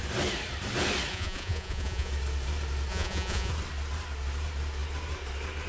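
Rebuilt Chevrolet 355 small-block V8 with a big solid-lifter camshaft and twin carburetors on a tunnel ram, just started and running on an engine stand. The throttle is blipped twice, about half a second and a second in, then it settles to a steady idle.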